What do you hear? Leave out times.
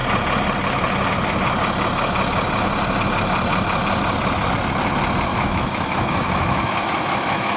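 International MaxxForce 9 9.3 L inline-six turbo diesel engine of a dump truck running steadily.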